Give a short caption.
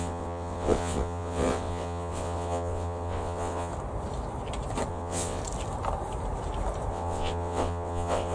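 Hands spreading and working potting compost in a large plastic planter: soft scraping and rustling.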